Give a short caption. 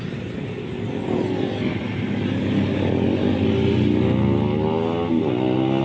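Motorcycles and scooters passing at speed one after another, their engines revving, the pitch rising and falling as each goes by.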